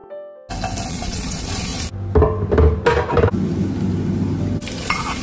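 Kitchen sounds cut together. A loud hiss starts suddenly about half a second in, followed by several sharp clatters, then the steady splash of water poured from a glass jug over broccoli in a bowl.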